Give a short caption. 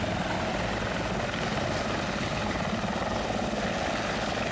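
Helicopter turbine engines and rotor running steadily during takeoff and hover, with a steady high whine over the rotor noise.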